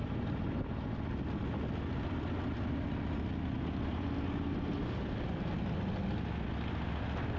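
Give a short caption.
Harley-Davidson Fat Boy's V-twin engine running steadily at road speed, with wind rushing over the microphone.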